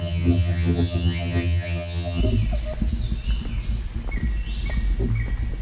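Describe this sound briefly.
Woodland birds singing, with repeated short falling chirps and a run of quick notes, over a loud low rumble of wind on the microphone.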